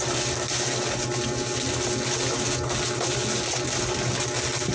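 Hands unwrapping a tightly wrapped plastic package: a few faint crinkles and clicks of the plastic over a steady background hiss and hum.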